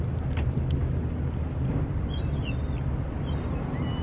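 Steady low outdoor rumble, with small birds chirping from about two seconds in: short high chirps and a brief held whistle near the end.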